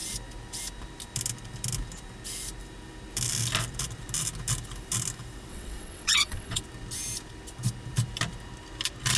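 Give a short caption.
Irregular metallic clicks, knocks and rattles of a Smith Corona electric typewriter's parts being worked loose and handled during disassembly.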